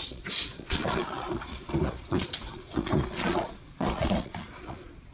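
Two small cats scrabbling at a cardboard box and the paper sheet inside it: scattered soft rustles and light taps of paws on paper and cardboard.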